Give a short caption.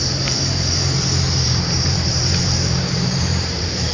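Steady, high-pitched chirring of an insect chorus, with a low hum underneath and a couple of faint clicks.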